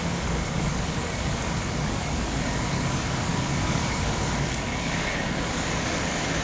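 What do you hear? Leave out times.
Steady noise of a Long Island Rail Road electric train standing at an underground platform: a constant hum and rush from its running equipment, with a faint steady whine over it.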